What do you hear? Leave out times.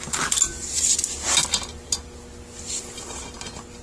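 Metal carburetor parts and hand tools clinking, clattering and scraping against each other and the bench as a Carter WA-1 carburetor is taken apart, in several bursts of handling with quieter gaps between. A faint steady hum runs underneath.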